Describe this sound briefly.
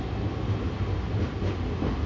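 A moving vehicle, most likely a train.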